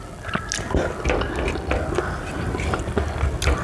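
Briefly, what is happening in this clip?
Close-up chewing and wet mouth sounds of a person eating rice and curry by hand, with irregular short clicks and a few louder ones scattered through.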